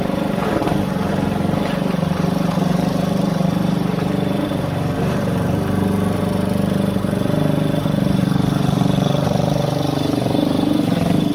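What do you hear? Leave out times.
Petrol walk-behind rotary lawn mower engine running steadily while cutting long grass, its note wavering and sagging a little at times under the load of the cut.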